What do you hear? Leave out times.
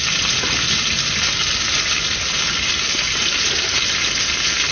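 Skewered chicken thigh pieces sizzling steadily on a small camping grill, with a few faint pops.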